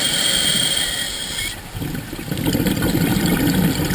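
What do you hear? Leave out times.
Scuba diver breathing through a regulator, heard underwater: long bubbling exhalations alternate with shorter hissing inhalations, about three breaths in all.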